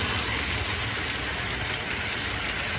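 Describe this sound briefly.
HO scale model passenger train of heavyweight cars rolling along the track: a steady rolling rumble of small metal wheels on rail.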